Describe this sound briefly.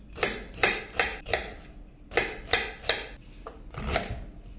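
Large kitchen knife chopping onions and green chillies on a wooden cutting board, in quick runs of sharp knocks.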